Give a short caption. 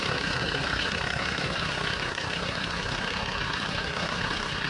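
Land Rover Discovery's TD5 five-cylinder turbodiesel idling steadily with an even diesel clatter. It is running smoothly after a misfire repair, with no misfire.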